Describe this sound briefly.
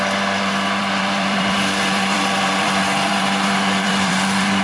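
John Deere 6145R tractor running under load while its Kuhn disc mower cuts grass. The engine and spinning mower make a steady mechanical hum that grows steadily louder as the tractor comes closer.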